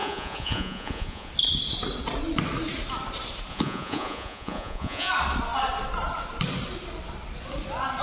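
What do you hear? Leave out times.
Basketball bouncing on a hard court floor, with repeated thuds of dribbling and footsteps during a pickup game, and players calling out to one another.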